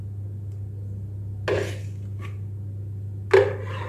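Two short clatters of a spoon and mixing bowl against a metal oven tray, about two seconds apart, the second louder, over a steady low hum.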